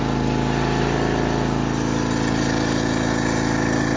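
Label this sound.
riding mower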